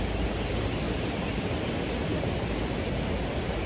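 Steady rush of a flowing river, with wind rumbling on the microphone and a few faint high chirps a little past halfway.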